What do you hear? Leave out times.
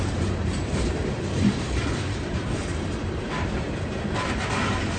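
Loaded coal hopper cars of a freight train rolling past.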